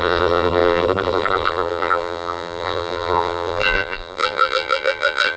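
Wooden spoon knocking and scraping inside a small metal tin of tomato concentrate, tipping the paste into a cast-iron pot. In the second half it becomes a quick run of ringing taps, about six a second, with the tin ringing at each knock.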